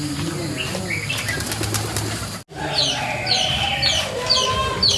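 Chicks peeping: repeated high, falling peeps about two a second, beginning after a brief break about halfway through.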